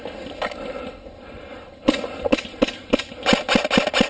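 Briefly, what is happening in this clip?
Airsoft guns firing.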